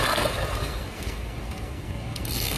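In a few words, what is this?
water splash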